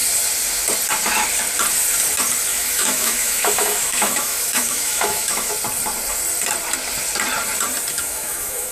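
Potato fries sizzling in hot oil in a deep pan, with frequent sharp clicks as a wire-mesh spider strainer lifts them out at the end of their first, light fry.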